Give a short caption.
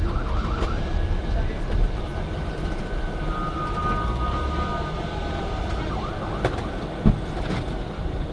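Ambulance siren heard from inside the cab over a steady engine and road rumble.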